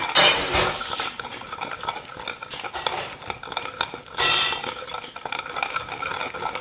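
Wooden pestle grinding wet tomato paste round a stone mortar (rolu), with irregular knocking and scraping of wood against stone. The paste is being turned and ground, not pounded. Louder stretches come about half a second in and again about four and a half seconds in.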